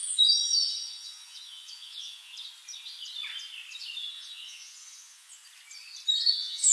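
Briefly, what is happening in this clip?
Small birds chirping and warbling in four short bouts of high, thin calls, with quieter twittering between them.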